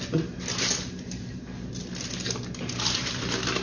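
Aluminium foil crinkling and crackling as it is handled and peeled away from a rolled pie crust, in two spells with a quieter moment in the middle.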